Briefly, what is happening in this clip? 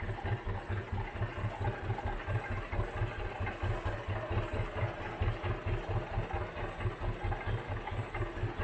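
Three Rumely OilPull 16-30 two-cylinder tractor engines belted together and running under load on a pony brake, with a steady, even exhaust beat.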